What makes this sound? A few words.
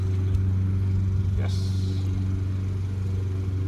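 vehicle engine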